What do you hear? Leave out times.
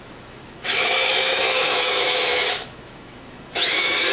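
Small electric motor of a Sharper Image Feline Frolic Mouse cat toy whirring in two bursts.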